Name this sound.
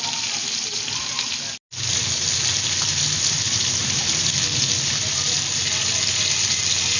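frying food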